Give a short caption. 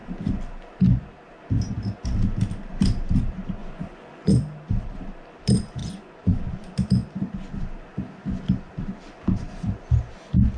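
Hands working on a Penn Senator 113H fishing reel on the bench: an irregular run of soft knocks and rubbing from handling the parts, with a few sharp metallic clinks.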